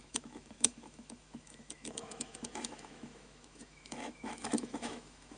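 Small metal clicks from the number wheels of an Abus 3406C combination cable lock being turned and probed by fingertip while decoding the combination: a few single clicks, then a quick run of fine clicks, then scratchy handling of the lock body.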